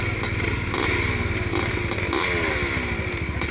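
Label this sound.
motorcycle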